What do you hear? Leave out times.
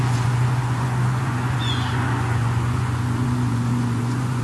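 Many wasps buzzing at close range: a steady low hum of wings.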